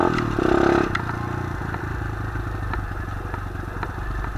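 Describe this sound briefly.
125 cc pit bike's single-cylinder engine being ridden on dirt.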